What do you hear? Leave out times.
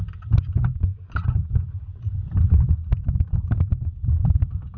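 Wind rumbling and buffeting on the microphone of a sailing dinghy under way, with water splashing against the hull and frequent sharp knocks and clicks.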